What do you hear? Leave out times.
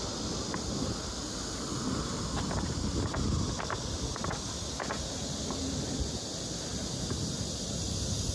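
Steady high-pitched chorus of insects chirping, with a few scattered light clicks.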